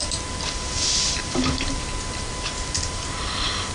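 A few faint computer mouse clicks over low room tone.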